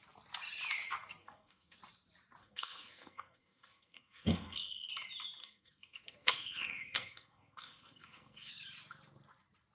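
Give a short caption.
Repeated short, high chirping calls, each falling in pitch.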